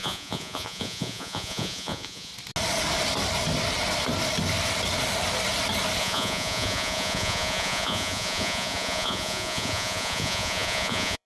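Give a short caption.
Eel pieces and chilies stir-frying in a hot wok: steady sizzling of oil, with the steel ladle repeatedly scraping and clacking against the wok.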